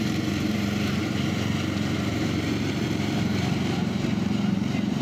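Small engine of a diesel-outline miniature railway locomotive running steadily as it hauls a passenger train past.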